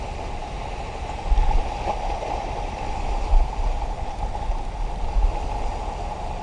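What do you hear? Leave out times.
Small waves washing and lapping against breakwater rocks.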